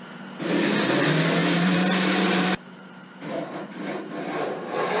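Corded electric drill driving a stainless screw into a wooden boat thwart: the motor spins up with a rising whine, runs hard for about two seconds, then stops suddenly. Quieter, irregular work sounds follow near the end.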